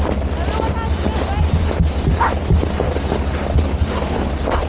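Footsteps crunching in packed snow on a frozen lake: irregular steps, a few each second, over a steady low rumble.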